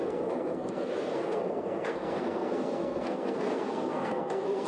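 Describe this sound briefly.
Skateboard wheels rolling inside a large drain pipe: a steady rumble broken by several sharp clacks of the board.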